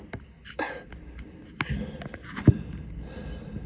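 Distant fireworks going off: irregular sharp bangs and pops, the loudest a little over two and a half seconds in.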